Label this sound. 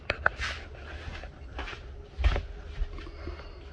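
handling noise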